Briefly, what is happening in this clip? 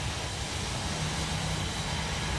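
Freight train rolling past.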